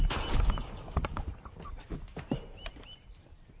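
Camera handling noise as the camera is set down, then scattered knocks and scuffles as a sheep is caught and lifted in a straw-bedded pen.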